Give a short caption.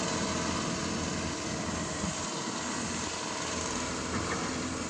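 Diesel engines of hydraulic crawler excavators (a Hyundai Robex 210LC and a Doosan DX225LCA) running steadily while digging and loading rock, with occasional knocks of rock.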